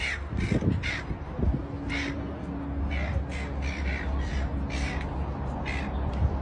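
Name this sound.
bird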